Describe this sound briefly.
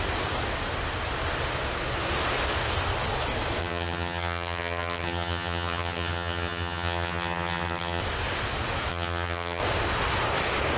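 RS-25 liquid hydrogen/liquid oxygen rocket engine running at full power in a static test fire.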